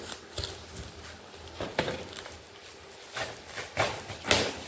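Bubble-wrap packaging being handled and cut open with scissors: a run of irregular crinkles and clicks.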